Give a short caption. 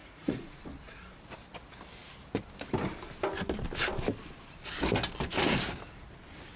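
Scattered light knocks and rustles of a person moving about on a wooden slatted bed frame.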